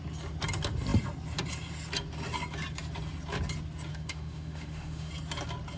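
Light scattered clicks and taps of wire and sheet metal being handled as a lead wire is fished through the hole in an oil burner's metal relay control box, over a steady low hum.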